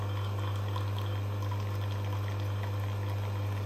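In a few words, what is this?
espresso machine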